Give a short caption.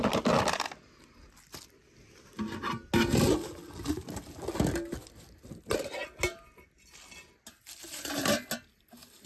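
Toy cars and metal tin canisters being handled.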